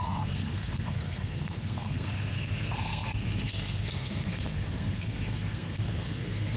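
A steady, high-pitched insect chorus, with a short wavering call near the start and another about three seconds in.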